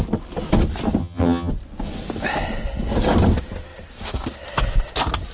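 Knocks and thumps of gear being handled in the plastic sled base of a portable ice shack, with a longer scrape about three seconds in.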